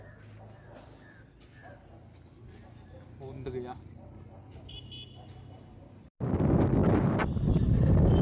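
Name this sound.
wind noise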